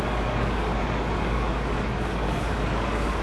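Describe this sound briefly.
Steady outdoor city background: a continuous low rumble of distant road traffic, with faint higher tones drifting in and out.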